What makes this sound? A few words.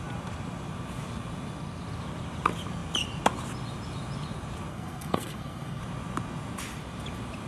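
tennis ball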